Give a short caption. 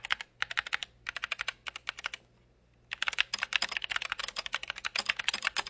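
Typing on a GK61 60% mechanical keyboard fitted with Gateron red optical linear switches and Feker dye-sublimated keycaps: runs of quick key clacks in bursts, broken by short pauses.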